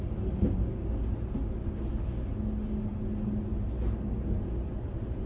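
Steady low rumble of a train in motion.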